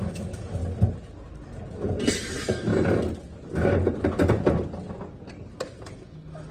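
Metal rattling and scraping in irregular bursts with sharp clicks, busiest in the middle: an electric cable being worked loose from the razor wire it had snagged on.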